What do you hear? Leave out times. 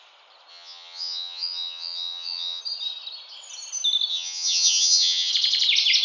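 Birdsong.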